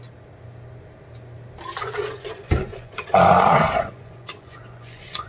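A man burps once, loudly, a little past halfway through, after a long drink from a plastic jug; a short knock comes just before it.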